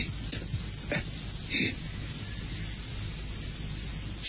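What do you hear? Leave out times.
Crickets chirring steadily in a high, even band, with scattered sharp clicks and pops.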